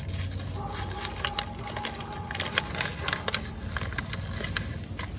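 Clear plastic parts bag of rubber O-rings crinkling and rustling in gloved hands, many small irregular crackles. A steady low rumble of wind on the microphone runs underneath.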